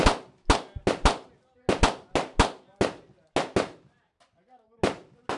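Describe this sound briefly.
Rapid, uneven gunfire from several firearms.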